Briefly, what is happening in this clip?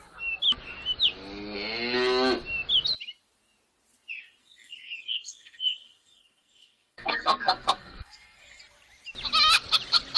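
Farm animals calling in short clips one after another: cattle mooing, other higher-pitched livestock calls, and chickens clucking.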